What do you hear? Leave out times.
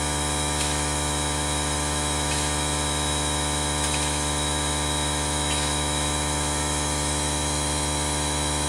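Airbrush compressor running with a steady, even hum.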